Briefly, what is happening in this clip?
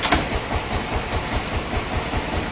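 Band sawmill running steadily.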